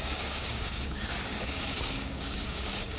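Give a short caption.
Black plastic trash bag being opened and rummaged through, its thin plastic rustling and crinkling, over a low rumble.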